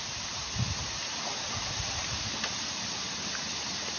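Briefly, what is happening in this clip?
Steady high-pitched outdoor hiss, slowly getting louder.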